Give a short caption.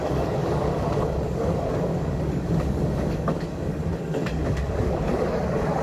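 Diesel train running along the track: a steady rumble with a low engine hum, and the wheels clacking over the rail joints.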